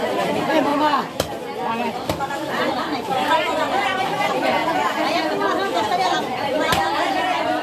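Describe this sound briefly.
Overlapping chatter of several voices, with a few sharp knocks scattered through it from a blade chopping fish.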